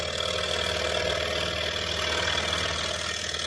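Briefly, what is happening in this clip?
Pegas scroll saw running with a No. 3 reverse-tooth blade, cutting a small dinosaur shape out of a wooden key fob blank. A steady motor hum with the blade's cutting noise swelling and easing as the piece is turned through the cut.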